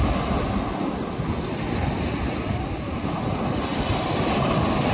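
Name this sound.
ocean waves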